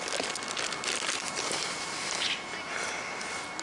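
Hands digging in loose, mulchy garden soil to pull out a dandelion by its tap root: faint crackles and rustles, with a sharp click about half a second in. Most of the crackling falls in the first second and a half, with only a low rustle after.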